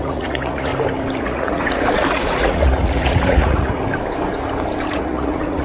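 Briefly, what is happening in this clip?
Seawater sloshing and gurgling among concrete wave-breaking tetrapods, with gusts of wind on the microphone, over a steady low hum.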